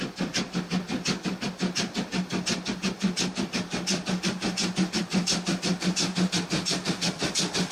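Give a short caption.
Steam locomotive working a heavy freight train at low speed, its exhaust beating in a fast, even rhythm with a hiss of steam.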